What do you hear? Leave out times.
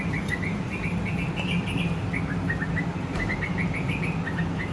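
Small birds chirping in quick repeated series over a low steady hum.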